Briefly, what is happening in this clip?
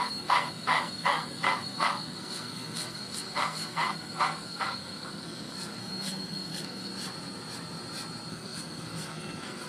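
Model PRR N1s 2-10-2 steam locomotive's TCS WOW sound decoder playing steam exhaust chuffs.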